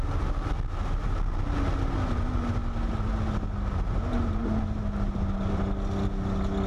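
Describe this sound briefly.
Porsche 930 Turbo's air-cooled turbocharged flat-six under load, heard inside the cabin, its note climbing slowly and dropping several times with shifts and lifts over steady road and wind rumble. The car is running with its exhaust header slip joints freshly repaired to cure leaks and lost boost.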